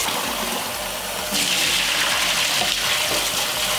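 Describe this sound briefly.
Rice being rinsed in a stainless-steel sink.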